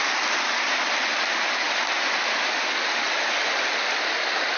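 A steady rush of water from heavy rain on a flooded area, an even hiss with no breaks.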